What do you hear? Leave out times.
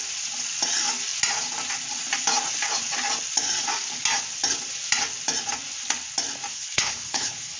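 Chopped onions and green chillies sizzling steadily in hot mustard oil in a kadhai.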